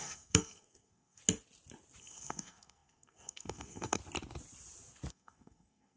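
Rustling and shuffling close to the microphone, broken by three sharp clicks or taps: one about half a second in, one about one and a half seconds in, and one near the end.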